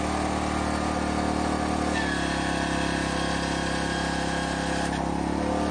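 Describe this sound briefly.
Briggs & Stratton 21 hp Vanguard V-twin engine running steadily, driving the hydraulic pump of a vertical log splitter as the wedge moves down the beam. Its pitch steps down and back up a few times.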